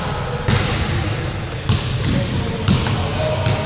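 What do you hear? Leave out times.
A basketball bouncing on an indoor court floor.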